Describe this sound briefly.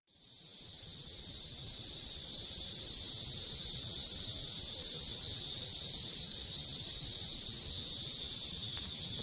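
Steady, dense chorus of cicadas singing, a continuous high-pitched drone.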